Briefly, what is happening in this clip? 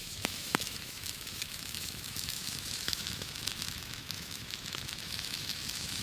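Thick prime rib steak sizzling steadily on a flat rock heated red-hot in a wood fire, with the fire crackling and giving a few sharp pops.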